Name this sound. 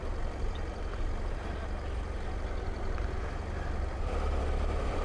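motorcycle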